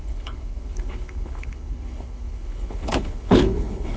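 A few faint clicks and handling sounds, then one sharp metal clunk about three and a half seconds in as the lower door of a wall oven is pulled down open.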